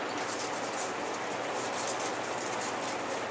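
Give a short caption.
Soft rustling and brushing of sponge-foam pieces being handled and pressed onto a foam puppet head.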